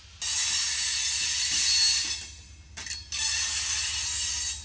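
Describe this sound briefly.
Freight train of tank cars and gondolas rolling past: two sharp wheel clicks over the rail joints early on.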